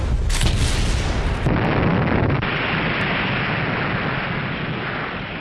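A large explosion: a sudden blast, then a long rumbling noise that slowly fades over several seconds.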